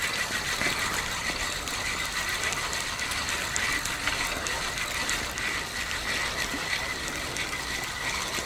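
Steady waterside ambience: an even hiss with light crackling and a faint continuous high-pitched tone, with no distinct event.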